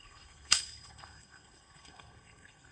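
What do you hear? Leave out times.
Shallow stream water trickling and splashing as a wooden stick is poked and dragged through it among the stones.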